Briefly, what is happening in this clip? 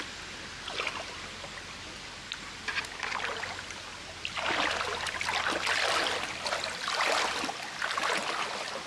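Shallow creek water splashing and sloshing in irregular bursts as someone wades and scoops with a plastic bucket and dip net, over the steady running of the stream.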